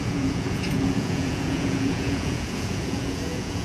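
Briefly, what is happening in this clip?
Heritage passenger carriages rolling past along a platform.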